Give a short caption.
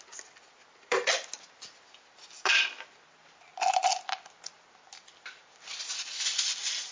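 Close handling sounds of a plastic dulce de leche tub and a metal spoon: scattered sharp clicks and taps.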